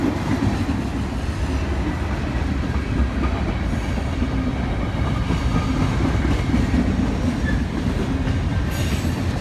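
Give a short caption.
Freight train of hopper, gondola and tank cars rolling past close by: a steady noise of steel wheels on rail.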